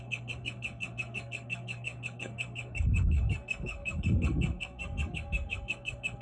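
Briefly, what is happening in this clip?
Guinea pig chirping.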